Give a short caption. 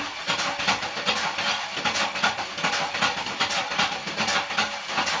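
Workshop machinery running, with a dense irregular clatter of sharp clicks throughout.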